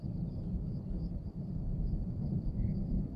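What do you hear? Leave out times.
Low, uneven rumbling of thunder from a supercell thunderstorm, over the steady high trill of crickets.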